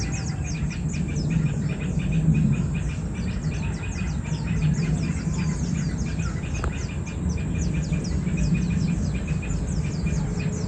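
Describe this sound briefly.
Evening outdoor ambience: insects trilling steadily in a fast, high pulse, with scattered short bird calls over a constant low distant rumble.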